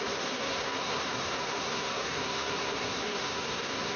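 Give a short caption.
Amada HA-250 horizontal bandsaw running steadily: an even mechanical hum and hiss with a few steady whining tones, unchanging throughout.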